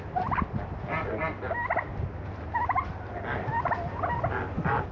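Farmyard poultry calling: a run of short, repeated calls from the flock of geese, ducks and a turkey.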